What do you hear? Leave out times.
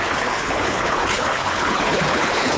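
Steady noise of sea water washing against a jetty, mixed with wind on the microphone.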